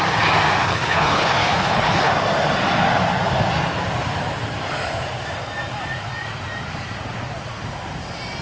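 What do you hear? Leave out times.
Jet airliner engines running.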